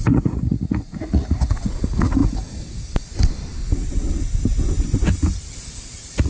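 Steady hiss from an air hose leaking air, under irregular knocks and low rumbling handling noise as the camera is moved over the workbench, loudest for a second or so about two and a half seconds in.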